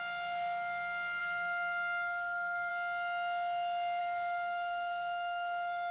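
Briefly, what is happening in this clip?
Federal Signal 508 rotating electromechanical warning siren sounding a steady single tone at full speed for its monthly test.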